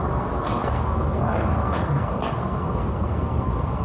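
Three light, sharp clicks about a second apart over a steady low background rumble.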